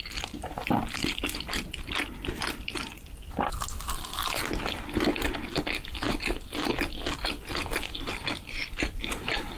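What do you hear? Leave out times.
Close-miked chewing and crunching of a savoury doughnut topped with potato, chicken and jalapeño, a steady run of crisp, irregular crackles.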